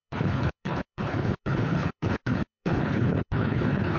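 Steady engine and road rumble inside a car driving slowly, chopped by repeated abrupt dropouts to dead silence every half second or so, as if the recording is glitching.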